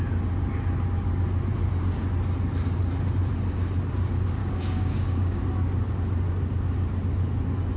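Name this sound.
engine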